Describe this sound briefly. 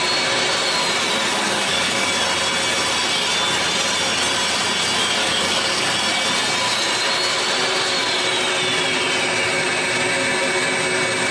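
Table saw ripping a long oak board.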